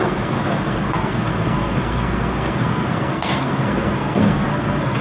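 Steady fan-like hiss with four short, light taps spread through it, the last the loudest: a spoon knocking as ketchup is spooned onto rice and pasta in the pan.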